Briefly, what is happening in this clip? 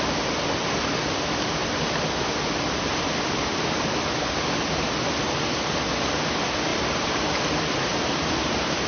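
Water of a mountain valley stream rushing steadily, an even, unbroken hiss.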